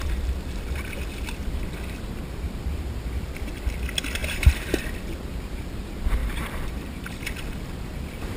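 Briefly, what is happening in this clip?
Hooked fish splashing and thrashing at the water's surface beside a kayak as it is reeled in, in several short bursts.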